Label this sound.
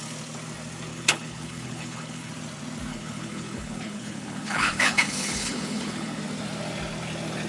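car engine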